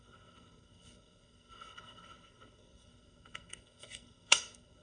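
Felt-tip marker rubbing faintly on a paper challenge card as squares are coloured in, with small handling ticks, then a single sharp click about four and a half seconds in.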